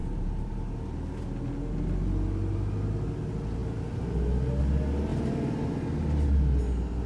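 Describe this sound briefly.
Inside a Volvo B5LH hybrid double-decker bus on the move: a steady drivetrain rumble with a whine that rises and falls in pitch as the bus changes speed.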